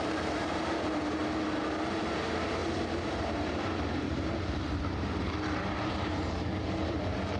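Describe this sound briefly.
A pack of dirt-track stock cars racing, many engines running hard together at high revs. Their pitch rises and falls as the cars lift and accelerate through the turns.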